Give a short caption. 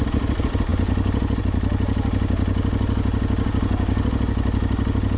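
Aprilia Tuareg 660's 659 cc parallel-twin engine running steadily at low road speed.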